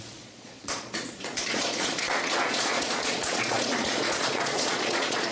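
Audience applauding: a few claps come about half a second in, and from about a second and a half the clapping is dense and steady.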